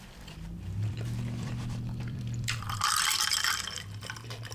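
A drinking glass clinks and rattles for under a second, about three seconds in, as it is picked up to drink. Around it is a low, steady closed-mouth hum while chewing.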